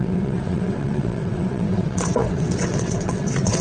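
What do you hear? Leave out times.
Fried chicken wings tossed in buffalo sauce in a stainless steel bowl: wet squishing, with a few sharp clinks of the metal bowl, over a steady low hum.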